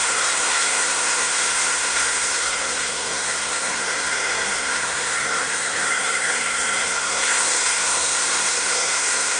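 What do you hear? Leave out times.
Handheld hairdryer running continuously, a steady rush of air with a faint constant whine, blowing fluid acrylic paint across a canvas; the rush swells and eases a little as the dryer is moved about.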